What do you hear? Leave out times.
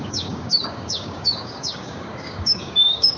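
Recording of a great tit singing.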